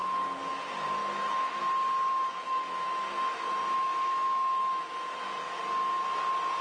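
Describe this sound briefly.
Hoover Dust-Cup U4302 upright vacuum cleaner switched on with a click.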